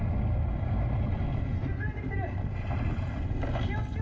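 Loud, steady low rumble of a theme-park dark ride in motion, with brief high voice calls about two seconds in and again near the end.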